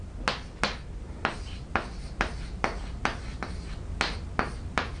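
Chalk writing on a blackboard: a quick series of sharp taps and short scrapes as digits are written, about three a second.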